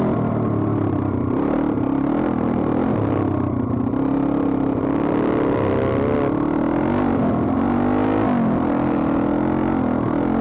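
Single-cylinder four-stroke pit bike engine under way off-road, its pitch rising and falling several times as the throttle is opened and closed.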